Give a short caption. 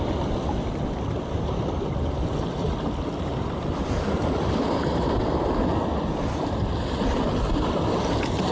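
Water lapping and splashing against a kayak hull, with wind buffeting the microphone, and a few scattered small knocks.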